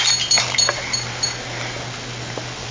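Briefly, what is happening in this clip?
A few sharp clicks and knocks as a baby handles and bumps a plastic-framed play-gym mirror, over a steady low hum.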